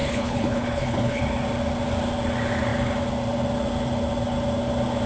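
Steady mechanical hum holding a constant low tone and a fainter higher tone over an even hiss, with no change in speed or pitch.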